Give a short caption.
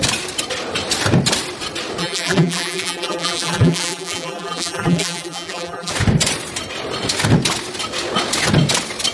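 Sheet-metal stamping press running continuously.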